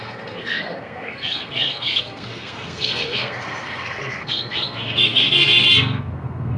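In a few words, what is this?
finch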